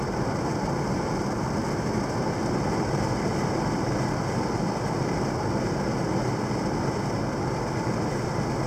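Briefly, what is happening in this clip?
Steady road noise of a car driving at an even speed on pavement, heard from inside the cabin: tyre and engine noise.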